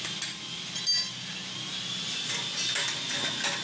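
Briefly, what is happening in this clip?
A few light metal clinks and taps from exhaust pipe parts and hand tools being handled, over a steady hum.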